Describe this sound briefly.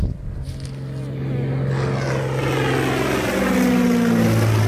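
Crop-spraying airplane's propeller engine flying past.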